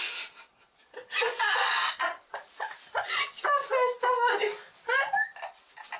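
Two people laughing hard: breathy gasps at first, then a quick run of repeated pitched 'ha-ha' pulses.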